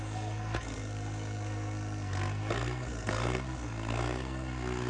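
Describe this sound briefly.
Diesel tractor engine running steadily at high revs while the tractor stands on its rear wheels in a wheelie stunt, the rear tyres churning sand.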